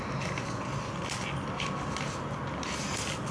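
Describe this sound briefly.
A folded sheet of A4 paper being pressed and creased flat by hand.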